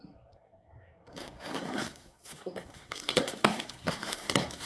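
A cardboard shipping carton being pulled open by hand: crinkling and tearing of cardboard, starting about a second in and getting louder, with many sharp cracks.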